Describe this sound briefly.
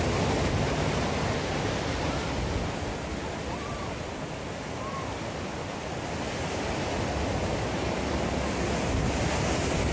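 Small waves washing in over a shallow sandy beach: a steady surf noise that swells and eases slowly.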